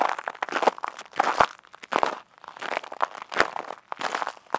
Sound effects > Human sounds and actions
Frozen snow walk
Sounds of walking on frozen snow Zoom H2E